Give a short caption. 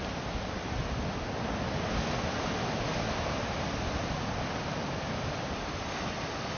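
Ocean surf washing steadily onto the shore, with wind gusting on the microphone.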